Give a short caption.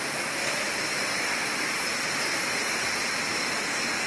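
Steady, loud machine drone of a juice-bottling line running, a dense even hiss with several steady high-pitched whines on top.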